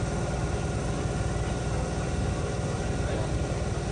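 Tangara double-deck electric train standing at the platform, its onboard equipment giving a steady hum of several tones over a low rumble.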